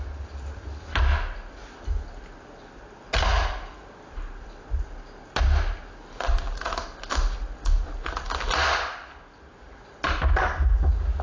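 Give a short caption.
A large kitchen knife cutting through a whole spaghetti squash's hard rind on a plastic chopping board on a wooden counter: a dozen or so irregular knocks and thumps as the board is set down and the blade is worked and rocked through the squash.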